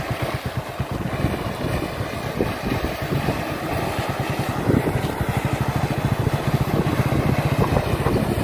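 Small motorcycle engine running steadily at low speed, with a rapid, even low pulsing.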